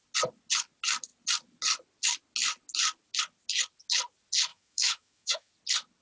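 Knife slicing scallions thinly on a cutting board: a steady run of quick, even cuts, nearly three a second.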